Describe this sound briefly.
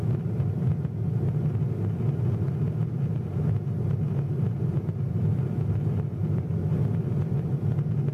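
Steady low roar of a Boeing 777-300ER's cabin in the climb through about 25,000 ft: airflow over the fuselage mixed with the hum of its GE90-115B engines at climb power, unchanging throughout.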